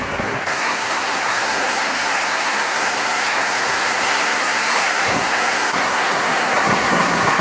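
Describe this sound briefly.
Shallow salmon stream rushing over rocks: a steady hiss of running water.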